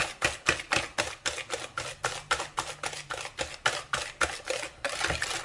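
Hand whisk beating a batter in a bowl, the whisk clicking against the bowl in a quick even rhythm of about five strokes a second. Near the end the clicks blur into a continuous swishing.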